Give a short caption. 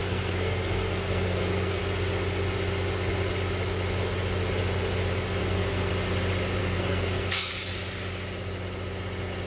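The EMD diesel engine of a MARC GP39H-2 locomotive idling with a steady, even low hum.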